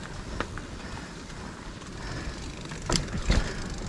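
Mountain bike rolling over a dirt trail: a steady rumble of tyres on dirt, with the bike rattling and knocking over bumps, the loudest knocks about three seconds in.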